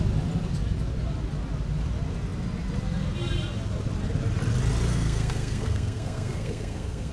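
Street market ambience: a motor vehicle's engine running close by, loudest about four and a half to five and a half seconds in, under scattered voices of passers-by, with a short high-pitched tone a little before the middle.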